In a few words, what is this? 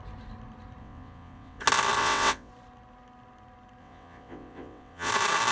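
MIG welder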